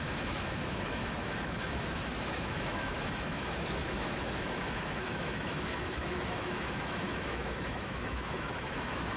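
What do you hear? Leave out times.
Freight train tank cars rolling past close by: a steady, loud rumble and clatter of steel wheels on the rails, with no let-up.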